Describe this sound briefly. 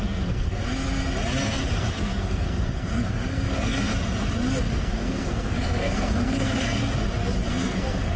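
Snowmobile engines idling with a wavering note.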